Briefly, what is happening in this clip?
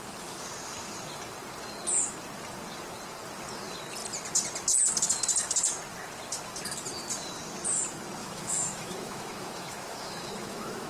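Birds chirping over a steady background hiss.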